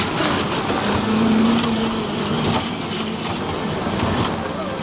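Small electric kiddie-ride trucks rolling around a metal-plated track: a steady rumbling noise with scattered clicks and knocks, and a brief low hum a little over a second in.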